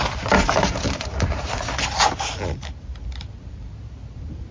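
Pages of a hardcover rulebook being turned by hand: paper rustling with a few sharp flicks, the loudest about half a second in. The page-turning stops about two and a half seconds in.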